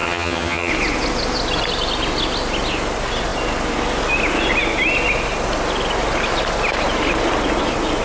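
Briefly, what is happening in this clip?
Wild songbirds singing short, warbling phrases again and again over a steady outdoor background hiss.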